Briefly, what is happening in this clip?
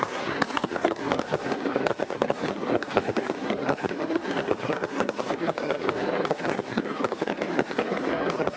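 Funke Brokat-Mix firework battery firing.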